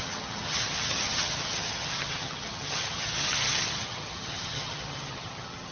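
Nylon hammock fabric rustling as it is unfolded and spread out by hand, in a fairly even hiss with a few louder swishes, over a steady low background noise.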